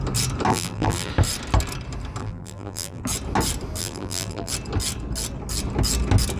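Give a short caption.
Ratcheting wrench clicking in short irregular runs as the sway bar end link nut is backed off, the stud held still with an Allen key; a few of the clicks are louder.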